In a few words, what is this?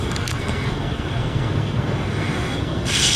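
RC excavator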